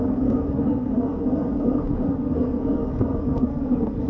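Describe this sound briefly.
Steady wind rush and rumble on an action camera riding on a road bicycle.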